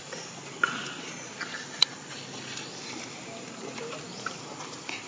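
A few faint, short animal squeaks and a couple of sharp clicks over low background noise.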